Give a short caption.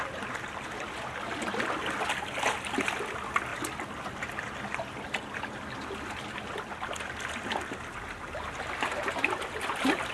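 Continuous rushing, splashing water noise with many small sharp splashes and clicks, swelling and easing a few times.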